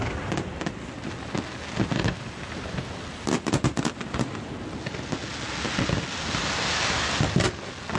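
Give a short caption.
Fireworks going off: a continuous crackle with many sharp bangs at irregular intervals.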